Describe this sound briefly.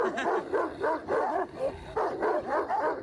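Several large shepherd dogs barking over and over, densely, with only brief gaps.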